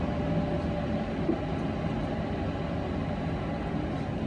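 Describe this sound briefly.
Steady hum of running furnace-room equipment, with a faint held whine over a low rumble. Now and then a sharp click or knock as furnace parts and a cardboard parts box are handled.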